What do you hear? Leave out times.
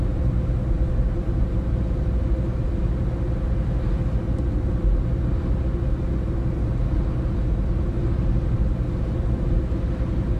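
Car driving at road speed, heard from inside the cabin: a steady rumble of engine and tyres on the road with a constant hum, and a few faint ticks.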